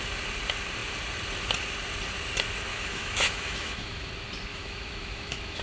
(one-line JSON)
{"title": "Usine Prayon, Amay, steam lines - Usine Prayon S.A., Amay, steam lines", "date": "2008-11-13 01:28:00", "description": "Large chemical factory. Moisture traps in steam lines spitting out the collected water. Binaural. Zoom H2 with OKM ear mics.", "latitude": "50.57", "longitude": "5.39", "altitude": "71", "timezone": "Europe/Berlin"}